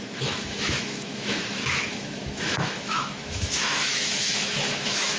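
Spinal joints popping during a side-lying twist adjustment: a few sharp cracks, the loudest and crispest about two and a half seconds in, followed by rustling of cloth.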